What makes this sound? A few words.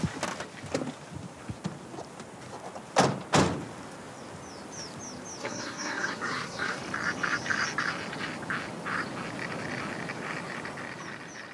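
car door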